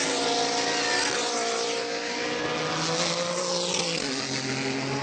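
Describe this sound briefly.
Several GT3 race cars passing in turn at full speed. Their engines climb in pitch through the gears and drop back at each gear change, and the sound swells as each car approaches and fades as it goes.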